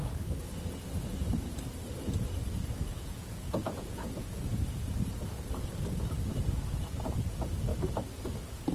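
Wind rumbling on the microphone over water lapping against a small boat's hull at sea, with a few light knocks about halfway through and near the end.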